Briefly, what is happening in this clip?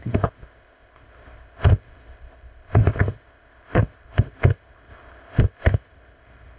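Computer keyboard and mouse clicks while a phone number is entered into a form: about a dozen separate knocks at an uneven pace, some in quick pairs.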